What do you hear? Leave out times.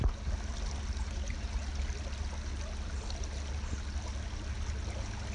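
Water swishing and trickling with a steady low hum and rumble, as from a small boat moving slowly along the river.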